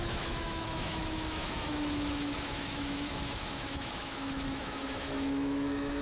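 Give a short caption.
Car engine at high revs.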